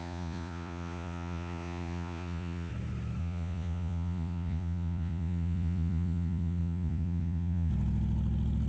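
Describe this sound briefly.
Off-road 4x4 engines pulling uphill in low gear up a steep grassy slope.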